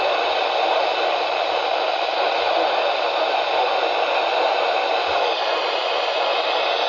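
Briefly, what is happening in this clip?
Midland ER210 weather radio on NOAA weather channel 4 giving out steady hissing static, with no broadcast voice or alert tone coming through.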